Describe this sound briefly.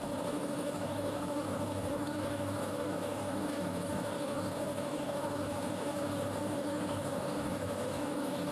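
Belt-driven two-stage reciprocating air compressor running steadily under its electric motor, the V-twin pump working at an even, unchanging pace.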